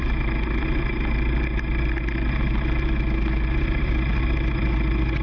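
Off-road engines running steadily close to the microphone, a loud low drone that keeps an even pitch throughout: the camera's own ATV with a dirt bike alongside.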